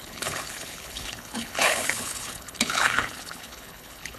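A spoon stirring and scraping through beef liver, onions and chopped chipotle in a clay pot, a few scraping strokes over a steady soft sizzle, the loudest about two seconds in.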